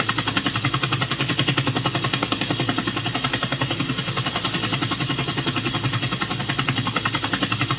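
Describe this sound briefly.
A steady motor-like hum with a fast, even pulse, holding the same level throughout.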